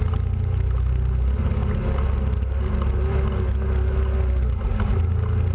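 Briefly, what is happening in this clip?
Quad bike (ATV) engine running under way, heard on board: a loud, steady low rumble whose pitch wavers a little as the throttle changes.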